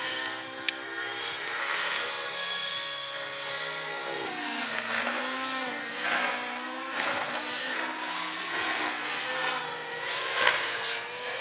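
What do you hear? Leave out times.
Align T-Rex 700 radio-controlled helicopter flying.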